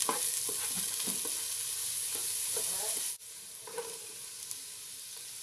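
Diced carrot and garlic sizzling in hot oil in a non-stick pan on high flame, with a spatula scraping and stirring them in short strokes. A little under three and a half seconds in, the sound drops abruptly to a quieter, steady sizzle.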